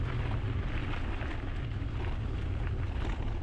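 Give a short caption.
Wind buffeting an action camera's microphone with a steady low rumble, over the tyre noise and frequent small clicks and rattles of a mountain bike riding along a trail.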